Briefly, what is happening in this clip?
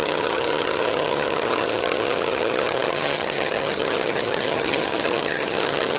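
Go-kart engine running hard on track, its pitch sagging and climbing again as the kart slows and speeds up through the corners.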